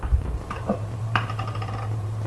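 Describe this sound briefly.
Metal screw lid of a glass jar being worked off and set down on a stone counter: a few small clicks.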